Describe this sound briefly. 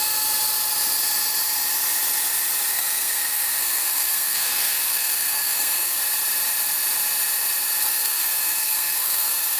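Large face-milling cutter on a double-column milling machine cutting a metal workpiece: a steady hissing machining noise with a couple of steady high-pitched tones from the spindle and cutter.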